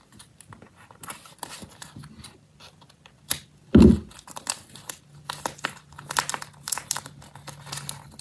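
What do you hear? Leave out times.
Paper crinkling and sticky tape being pulled and torn as a stuffed paper bag is taped shut, with scattered short crackles.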